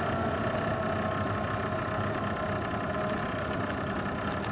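Mosquito Magnet Patriot Plus's blower fan running steadily with a humming tone, with a few faint ticks near the end. The gas solenoid does not click open: it is not triggering.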